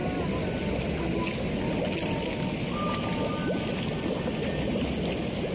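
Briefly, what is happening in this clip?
Steady rush of churning river water flowing out below a weir's gates, with scattered light clicks.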